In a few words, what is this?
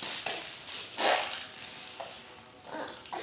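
cricket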